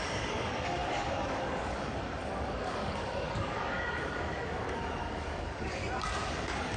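Badminton play in a large hall: racket hits on the shuttlecock and players' footsteps on the court, over background voices from around the hall. Three sharp hits come close together about six seconds in.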